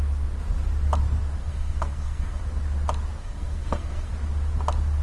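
Light, sharp clicks at a fairly even pace of about one a second, over a low steady hum.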